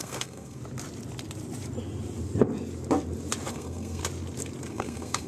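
Dry leaves, twigs and potting mix crackling and rustling as a hand works in a plant pot, loosening the plant's roots from the soil. There are scattered snaps, with one sharper click about two and a half seconds in.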